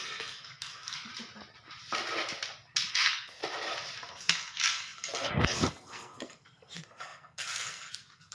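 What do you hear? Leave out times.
Several cats eating dry snacks from bowls and plates on a tiled floor: irregular crunching and chewing, with bowls and plates clattering and scraping on the tiles.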